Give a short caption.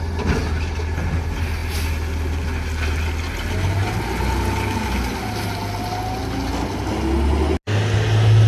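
Side-loader garbage truck's diesel engine running.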